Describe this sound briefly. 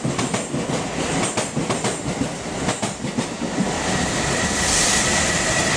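JR Freight EF210 electric locomotive and its container train approaching and passing at full speed. A rising whine and rumble build as it nears.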